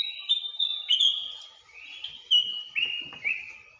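A run of high, bird-like whistled chirps. Several notes are held briefly and step down in pitch, over a faint steady lower tone, and the sound fades out near the end.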